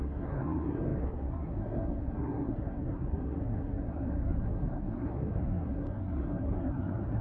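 Steady low rumbling noise, strongest in the bass, with a faint hiss above it.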